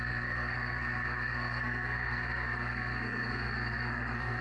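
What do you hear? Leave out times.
Crickets chirping in an even, steady pulse over a constant hiss and a low hum.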